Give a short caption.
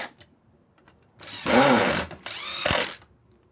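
Two electric screwdrivers, a Makita TD0101F corded impact driver and a Bosch 12 V cordless driver, drive black drywall screws into soft wood one after another.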